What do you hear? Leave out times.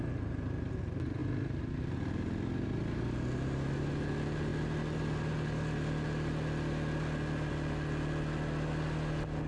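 A motor engine running steadily at speed.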